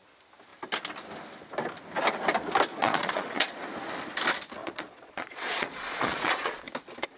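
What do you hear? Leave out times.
Truck-bed gear being handled: the tailgate dropping, a wooden pull-out kitchen sliding out on its rails and plastic storage bins being shifted, heard as a string of clunks, knocks and scrapes.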